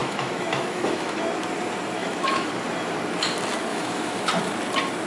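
Steady operating-room background noise with several sharp clicks from the da Vinci surgical robot being docked to the single-site port. Two of the clicks are followed by a short high beep.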